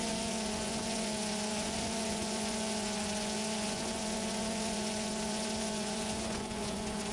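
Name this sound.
drone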